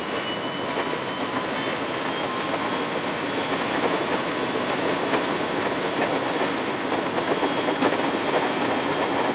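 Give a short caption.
A 521-series electric train running along the track, heard from the driver's cab, its wheels clattering steadily over the rails.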